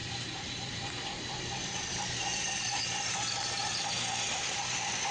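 Motorised toy train running, a steady hum and hiss with a faint pulse about four times a second, growing steadily louder.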